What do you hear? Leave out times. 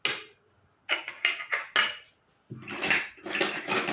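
Plastic toy kitchen pieces (play dishes, utensils, play food and a small lidded tub) clicking and clattering as they are handled and set down on a tabletop, in irregular bursts with short pauses between.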